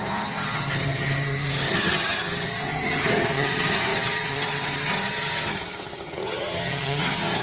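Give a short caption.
Petrol brush cutter with a line trimmer head running at high revs while cutting long grass.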